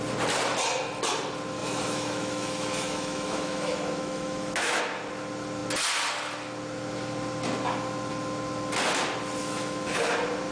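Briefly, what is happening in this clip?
Sheet-metal V-cutting machine running with a steady hum, over which come many sharp metallic clicks and knocks and a few longer noisy bursts.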